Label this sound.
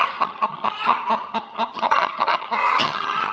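chicken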